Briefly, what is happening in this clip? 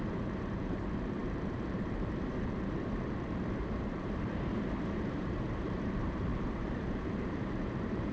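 Steady engine and tyre noise of a car driving at road speed, heard from inside the cabin.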